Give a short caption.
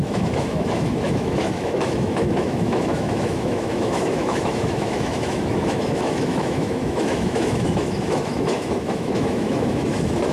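Passenger train rolling out of a station, its wheels clicking and clacking irregularly over rail joints and points over a steady rumble, heard from the carriage's open window.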